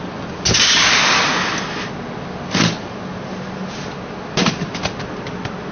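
A cardboard shipping box is set down with a thud, followed by a fading rustle lasting about a second. There is another knock a couple of seconds later, then a few lighter taps and knocks as the box is picked up and turned.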